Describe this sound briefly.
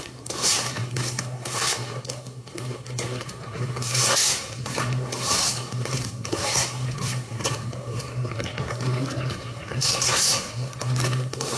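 A perforated metal spoon scraping and clinking against the metal inner pot of an electric rice cooker as vermicelli and jaggery syrup are stirred, in irregular strokes. A steady low hum runs underneath.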